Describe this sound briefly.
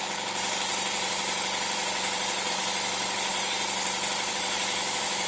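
Shizuoka AN-S CNC knee mill running a program, its tool tracing circles on a cardboard sheet: a loud, steady machine drone with a steady hum and a high whine.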